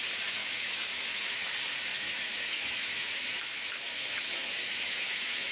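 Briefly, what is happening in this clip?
A steady hiss of background noise in a restaurant kitchen, even and unchanging.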